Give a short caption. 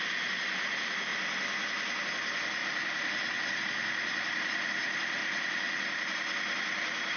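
A 2001 International 4900 drill truck and its drill rig running steadily, with a steady high whine over the engine.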